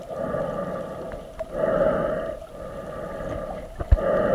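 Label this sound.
breathing sound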